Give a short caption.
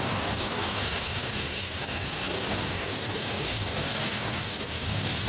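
Double-stack intermodal well cars rolling past.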